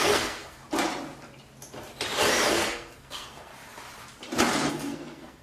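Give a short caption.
Power drill with a 3/16 bit drilling out the rivet holes in a carbon fiber front splitter, running in several short bursts with the motor whine rising and falling.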